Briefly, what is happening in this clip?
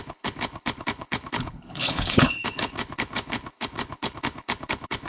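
Manual typewriter typing.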